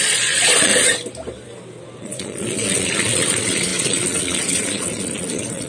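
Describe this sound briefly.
Kitchen tap running steadily into a pot of rice in a stainless steel sink while the rice is rinsed by hand.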